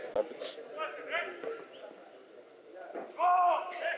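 Scattered voices of players and spectators at a football match, with a sharp knock about a third of a second in and a loud, short shout near the end.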